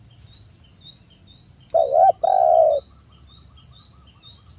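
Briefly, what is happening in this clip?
Spotted dove (tekukur) cooing.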